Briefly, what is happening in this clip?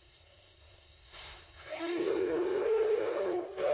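Steam whistle of the JNR Class C11 tank locomotive No. 325 blowing.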